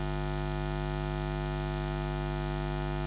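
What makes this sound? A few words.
mains hum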